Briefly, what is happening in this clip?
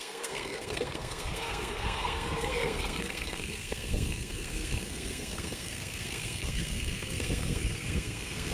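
Giant Trance full-suspension mountain bike riding down a rough dirt and stone trail: a steady rumble of tyres over the ground, with rattles and clicks from the bike as it hits bumps.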